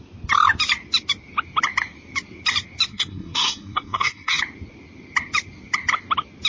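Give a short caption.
Watercock calls used as a hunting lure to draw in females and males: rapid series of short notes repeated in dense bouts with brief gaps, over a thin steady high tone.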